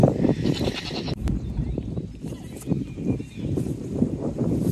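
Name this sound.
goat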